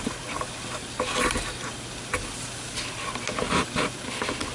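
Light handling noises on a craft table: a knock near the start, then scattered small clicks and taps over faint rustling as the painted train case is shifted into position.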